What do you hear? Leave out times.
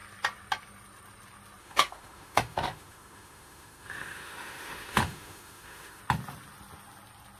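Beaten egg sizzling as it sets in an oiled square nonstick egg pan.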